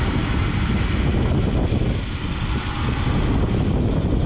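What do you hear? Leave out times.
A car driving, heard from under the body beside the front wheel: steady road and tyre noise with an engine hum.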